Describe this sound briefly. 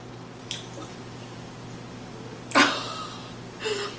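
Mouth sounds of a person eating a fresh strawberry: faint smacks and chewing.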